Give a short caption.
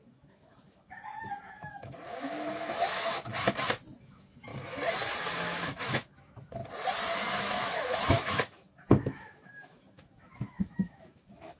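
A cordless drill runs in several short bursts.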